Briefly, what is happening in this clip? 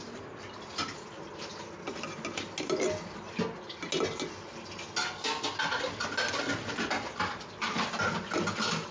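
A spatula clinking and scraping against the pan as syrup-soaked palm fritters (taler pitha) are lifted out.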